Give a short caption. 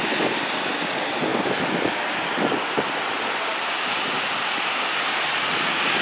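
Double-decker city bus running close by in street traffic.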